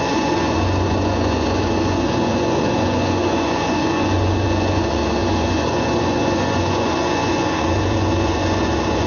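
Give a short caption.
Small CNC mill's spindle running a 1/8-inch ball-nose end mill as it cuts a slot in a metal plate: a steady machine whine.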